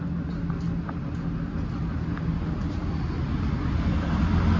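Road traffic: a vehicle engine running with a steady low hum, getting louder near the end.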